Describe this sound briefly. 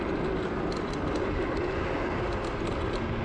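Riding noise from a Zero 10x electric scooter on city streets: a steady rumble of wind and road.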